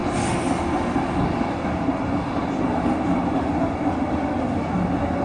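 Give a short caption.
Tram running along its tracks, heard from on board: a steady rumble of wheels on rail with a low motor hum.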